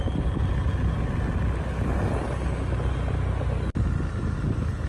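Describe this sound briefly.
Road vehicle noise: a steady low rumble.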